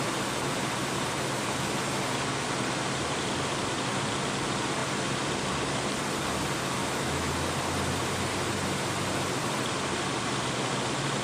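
Steady faint hiss of room tone with a faint low hum underneath; no distinct sounds stand out.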